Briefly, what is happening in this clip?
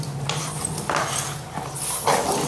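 Boxer dogs play-fighting.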